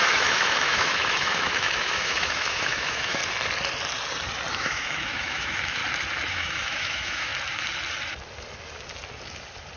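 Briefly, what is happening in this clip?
Diced lamb liver, heart and lung hitting a hot saj griddle and sizzling loudly.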